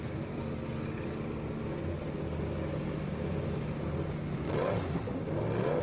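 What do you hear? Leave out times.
Sauber Mercedes C9's turbocharged 5.0-litre V8 idling with a steady low note and blipped repeatedly in short revs that rise and fall.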